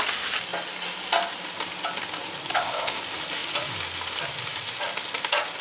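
Strips of bacon sizzling on a Blackstone gas flat-top griddle, a steady hiss with scattered sharp pops and the clicks of metal tongs lifting and setting down strips on the steel surface.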